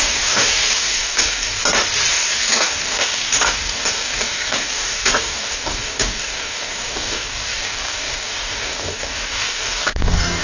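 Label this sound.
wok stirring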